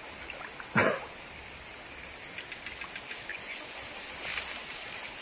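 Steady high-pitched buzzing of an insect chorus, with one short swish about half a second in.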